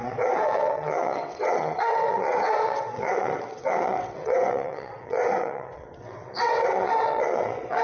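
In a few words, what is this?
dog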